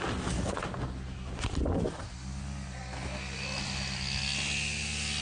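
Steady low motor drone, like an engine running at an even speed, with a loud rustling thump of the camera being handled about two seconds in.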